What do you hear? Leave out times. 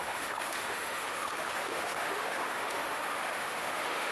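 Water washing and lapping against shoreline rocks, a steady wash with a few faint clicks.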